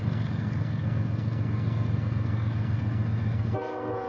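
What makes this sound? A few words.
freight train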